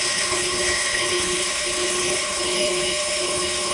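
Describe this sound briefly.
Late-1920s Master Electric 1 hp repulsion-start induction-run motor running steadily at speed, a smooth electrical hum and whir with a slow regular waver.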